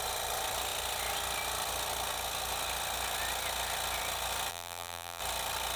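SteamCo STC01 model steam engine running steadily under steam, a fast even beat over a constant hiss.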